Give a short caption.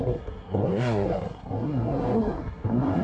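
Enduro dirt bike engine revved in repeated surges.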